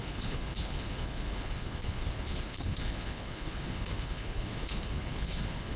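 Computer keyboard keystrokes, a few at a time and irregularly spaced, as numbers are typed in, over a steady low hum.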